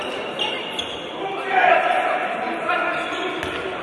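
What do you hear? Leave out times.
Handball bouncing on a wooden court in a large, echoing sports hall during play.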